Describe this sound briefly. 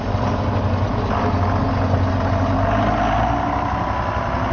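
Machinery running in edited-together clips.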